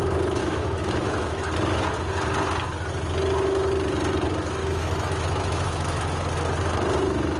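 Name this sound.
wood chipper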